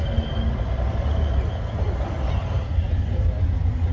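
Wind buffeting the phone's microphone, a loud uneven low rumble, over faint fairground noise.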